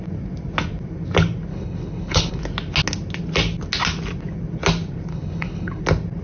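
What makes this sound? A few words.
slime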